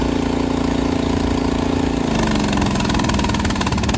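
Wheel line mover's small gas engine running its hydraulic pump, steady at first; about two seconds in its speed drops and it labors with a rapid pulsing for about two seconds, then picks back up near the end. The wheel line fails to move because two hydraulic lines are switched.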